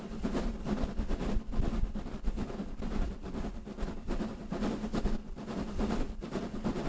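Southern Railway S15 class 4-6-0 steam locomotive working hard up a steep gradient, its exhaust beating in a quick, steady rhythm over a steady low rumble.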